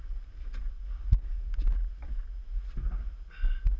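Wind rumbling on the microphone, with a series of sharp wooden knocks and bumps as heavy framing lumber is shifted against the roof rafters; the loudest knock comes about a second in.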